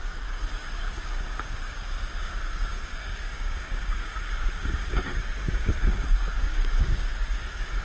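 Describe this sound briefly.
Steady rush of flowing canyon stream water, under a heavy low rumble on the microphone.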